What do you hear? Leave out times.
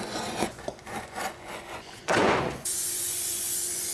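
Workshop handling sounds.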